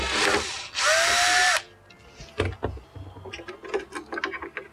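Electric screwdriver running in two short bursts, backing out the screws that hold a small circuit board, its motor whine rising and dropping off in the second burst. Light clicks and taps of the screws and parts being handled follow.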